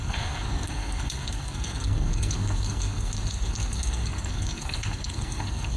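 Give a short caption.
Hot oil sizzling and crackling around egg-dipped potato-chicken kababs shallow-frying in a pan.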